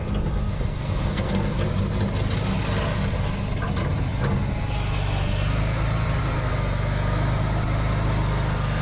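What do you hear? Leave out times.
1992 Bobcat 440B skid steer loader engine running steadily as the machine drives and works its loader arms.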